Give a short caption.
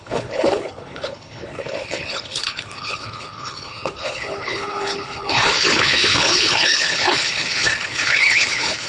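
Small RC crawler trucks' electric motors and gearboxes whining in spurts as the trucks drive over dirt and dry leaves, with the rustle and crunch of the tyres.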